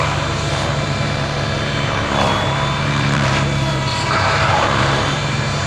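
Gaui X7 radio-controlled 3D helicopter flying close and low: a steady rotor and drivetrain whine, with the noise of the blades swelling twice as it swoops down and skims over the grass.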